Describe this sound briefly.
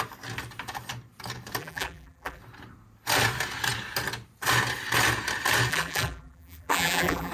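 Hard plastic LEGO pieces clicking and rattling as they are handled and fitted together.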